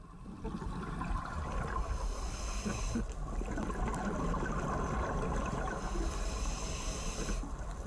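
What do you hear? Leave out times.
Underwater sound through a camera's housing: a steady low rumble with gurgling and bubbling water, broken by a few irregular stretches of high hiss.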